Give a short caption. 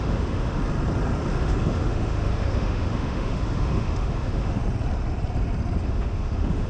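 Riding noise from a Suzuki Burgman 200 scooter under way.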